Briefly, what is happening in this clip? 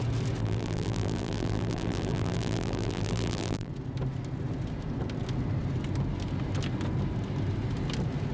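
Car driving in rain, heard from inside the cabin: a steady engine and tyre drone under rain hitting the glass and roof.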